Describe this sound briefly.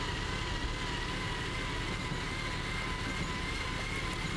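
Vehicle winch whining steadily, its pitch wavering slightly, as it hauls an off-road 4x4 up a muddy bank on a line anchored to a tree. The vehicle's engine runs low underneath.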